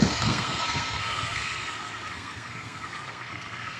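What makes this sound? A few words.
model airplane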